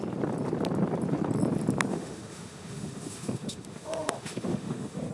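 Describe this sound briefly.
Spinning reel being cranked against a hooked fish, with water slapping at the boat hull and wind on the microphone: an uneven run of knocks and clicks over a low rumble.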